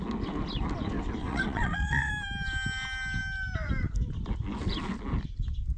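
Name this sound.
rooster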